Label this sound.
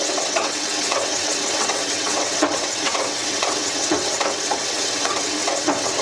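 drill press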